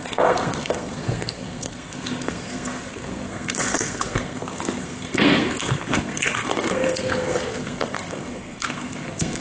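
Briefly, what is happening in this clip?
Close-miked eating sounds: chewing and wet mouth smacks and clicks from mouthfuls of rice and chicken curry eaten by hand, coming irregularly throughout, with fingers squishing and mixing rice on the plate.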